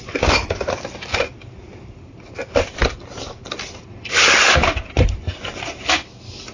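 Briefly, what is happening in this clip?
Handling a VHS cassette and its cardboard sleeve.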